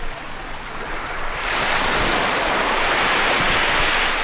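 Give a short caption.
Small waves washing up a pebble beach.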